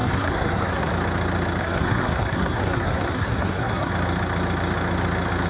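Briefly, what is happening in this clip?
1967 Massey Ferguson 165 tractor engine running steadily at idle.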